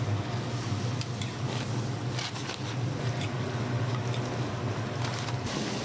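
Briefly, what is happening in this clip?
Hotteok (sweet seed pancakes) frying in oil on a flat griddle: a steady sizzle with scattered sharp clicks, over a low steady hum.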